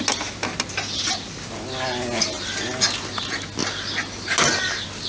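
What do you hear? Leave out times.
Scattered clicks and light knocks of multimeter test probes and leads being handled and set against terminals.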